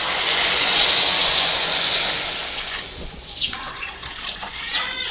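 Water poured into a hot pan of fried vegetables and spice masala, gushing for about three seconds and then fading away.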